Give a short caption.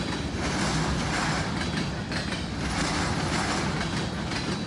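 Freight cars of a long mixed manifest train rolling past close by: a steady rumble, with the wheels clacking over rail joints in a repeating rhythm.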